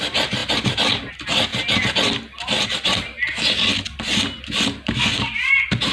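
Crayon scratching back and forth on paper in rapid colouring strokes, a dense run of short rasps with brief pauses between bursts.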